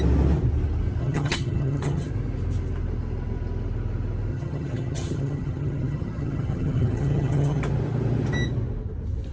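Cummins B6.7 diesel engine of a 2024 Thomas C2 school bus idling with a steady low rumble, heard from the driver's seat. A high warning beep stops just after the start, a few switch clicks sound, the engine is louder for a couple of seconds near the end and then dies away.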